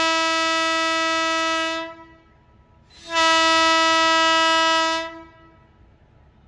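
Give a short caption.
Horn of a WAP-7 electric locomotive sounding two long blasts as the train departs. Each blast is one steady pitch.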